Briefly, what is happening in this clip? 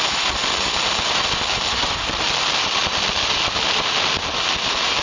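MIG welding arc running a fillet weld with 1.0 mm wire at 32 volts and a wire speed of 500, settings in the spray-transfer range.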